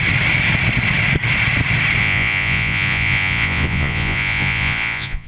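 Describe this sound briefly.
A sled sliding fast over a snow-covered road, giving a steady rushing scrape with wind on the microphone.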